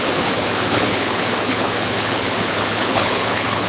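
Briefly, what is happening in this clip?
Heavy rain beating steadily on a car's windows and body, heard from inside the car.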